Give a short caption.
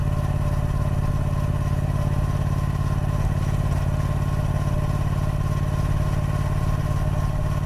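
Triumph Speed Twin 1200's 1200 cc parallel-twin engine running through its stock exhaust at a steady engine speed, its pitch holding without rising or falling.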